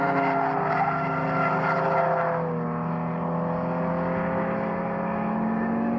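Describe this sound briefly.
BMW 325i E92's 2.5-litre N52 straight-six, with aftermarket headers, a 330i intake manifold and a custom stainless exhaust, revving hard on track, its pitch climbing and dropping again and again with throttle and gear changes. Tyres squeal at times in the corners.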